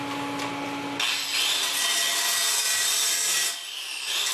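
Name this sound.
angle grinder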